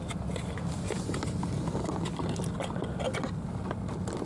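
Small items being handled and unpacked from a gift box: scattered faint clicks and light rustles, with a sharper click about two seconds in, over a steady low hum.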